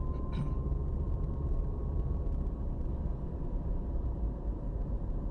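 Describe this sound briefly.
Steady low rumble of a car's engine and tyres on the road while driving, heard from inside the cabin.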